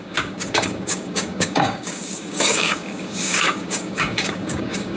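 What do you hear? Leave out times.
A stand mixer's flat beater worked by hand in a stainless steel bowl of flour, sugar and butter, scraping and knocking irregularly against the bowl as it crushes the butter into the dry ingredients.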